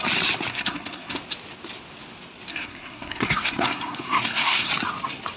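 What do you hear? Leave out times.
Puppies' paws scrabbling and padding on dry dirt as they chase and play-fight, in two bursts of scuffling.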